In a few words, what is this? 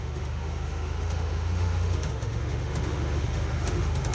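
UTV engine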